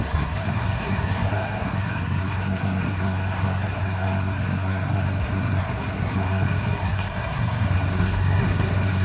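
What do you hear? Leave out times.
LS compact tractor's diesel engine running steadily while its front loader handles a log.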